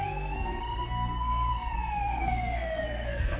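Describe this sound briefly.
Emergency vehicle siren wailing.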